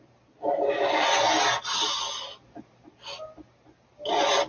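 A person's audible breaths close to the microphone: a long breath about a second in and a shorter one near the end, with a few faint ticks between.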